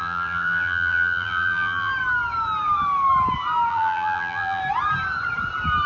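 Emergency vehicle sirens of an approaching fire truck wailing in slow rising and falling sweeps, with a second siren sweeping faster over them.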